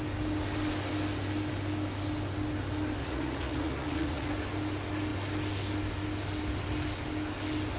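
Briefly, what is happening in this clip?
A machine running steadily: a constant hum holding one unchanging tone, with some wind hiss over it.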